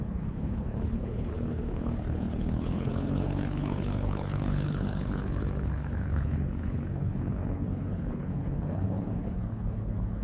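An engine passing by: a steady engine note with a hiss that swells to its loudest about halfway through, then fades.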